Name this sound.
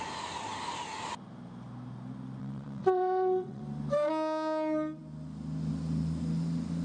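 train horn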